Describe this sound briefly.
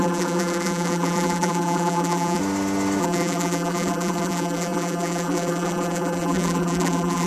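A small engine running steadily at high speed, its pitch slowly creeping upward, with a few brief wavers in speed.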